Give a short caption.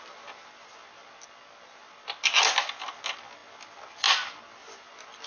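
Sharp plastic clicks as hands press along the edge of a laptop's plastic bottom case.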